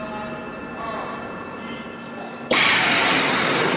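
A spoken countdown over a steady hum. Then, about two and a half seconds in, the JF-12 hypersonic shock tunnel fires: a sudden loud blast turns into a steady rushing noise that carries on.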